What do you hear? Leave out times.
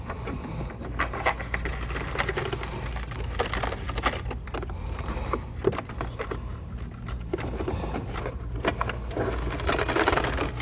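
Hands feeding a wire behind plastic dash and pillar trim: soft rustling and scrapes with scattered light clicks.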